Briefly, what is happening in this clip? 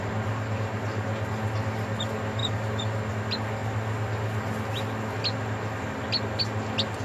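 Chicks peeping with short, high cheeps in irregular runs of several, the sound of a hatch under way. A steady low hum runs underneath.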